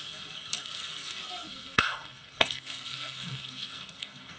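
Meat sizzling as it fries in a metal kadai while a metal ladle stirs it. Sharp clinks of the ladle against the pan come several times, the loudest about two seconds in.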